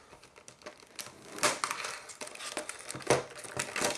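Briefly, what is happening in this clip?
Clear plastic blister pack being opened by hand: irregular crackling, crinkling and snapping of the stiff plastic, with a few sharper clicks.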